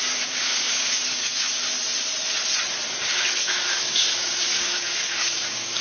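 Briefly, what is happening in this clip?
Victor V9 vacuum cleaner running with a high whine and rushing air as it sucks caked dust off a clogged vacuum filter.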